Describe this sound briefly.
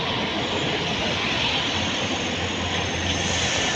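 Wind blowing across the microphone.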